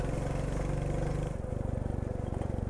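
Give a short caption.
Royal Enfield Classic 350's single-cylinder engine thumping through its exhaust on the move, its pitch stepping up and down with throttle and gear changes.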